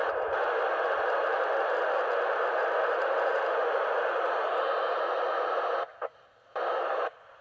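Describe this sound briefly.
Amateur FM radio transceiver tuned to the ISS downlink on 437.800 MHz, its speaker giving steady static hiss with no voice in it while the squelch is open.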